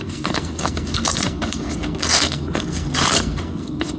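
Paper greeting-card envelope being opened by hand: soft rustling and small crackles of paper, with two louder tearing sounds about two and three seconds in.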